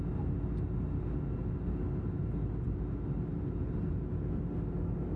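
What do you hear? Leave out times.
Steady jet engine and airflow noise inside an airliner cabin in cruise: a constant rumble and rush with a few steady hums.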